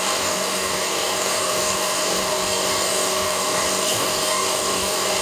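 ZXZ220 glass drilling machine running, with its lower drill motor and water pump switched on: a steady electric whine over a hum and a high hiss.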